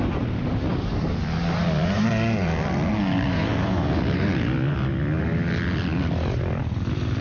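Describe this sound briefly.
Motocross bike engine revving hard and backing off again and again as it is ridden around the track, its pitch rising and falling through the gears.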